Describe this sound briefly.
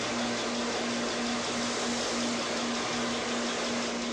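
Shopsmith belt sander running with a dust collector hooked up: a steady motor hum under a loud, even hiss while a plywood workpiece is held to the moving abrasive belt for sanding.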